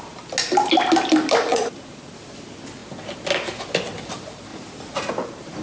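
Heavy whipping cream glugging and splashing as it is poured from a carton into a glass bowl of mango pulp, loudest for about a second near the start. Softer pouring noises follow, and a light knock near the end as the carton is set down on the counter.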